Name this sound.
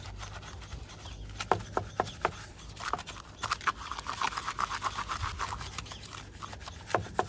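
scrubbing brush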